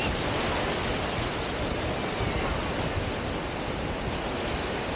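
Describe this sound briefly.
Ocean surf breaking and washing up a sandy shore, with wind buffeting the microphone.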